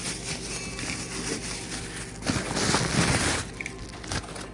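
Plastic bag crinkling and a cardboard box being handled while a new replacement range switch is unpacked. The noise is loudest about two and a half to three and a half seconds in.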